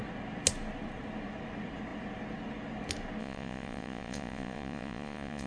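A few scattered small clicks of lock picks working the pins of a Medeco Biaxial lock, over a steady background hum.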